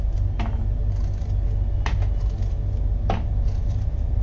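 Kitchen knife slicing a bottle gourd into rounds: four separate knocks of the blade, about a second and a bit apart, over a low steady hum.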